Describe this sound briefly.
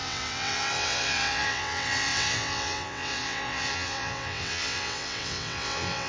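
RC powered paraglider's motor and propeller droning in flight at a steady pitch.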